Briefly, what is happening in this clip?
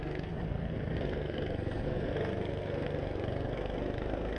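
Go-kart's small engine heard close up from a camera on the kart.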